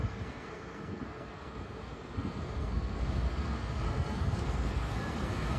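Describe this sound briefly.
Tractor engines running as a line of tractors drives past.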